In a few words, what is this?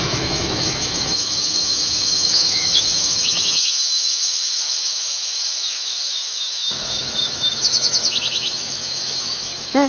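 train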